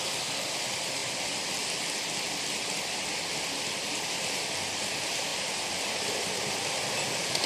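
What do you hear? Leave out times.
OO gauge model train, a diesel locomotive hauling a long rake of bulk cement tank wagons, rolling along the track.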